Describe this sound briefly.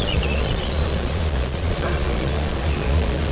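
Birds calling in the trees.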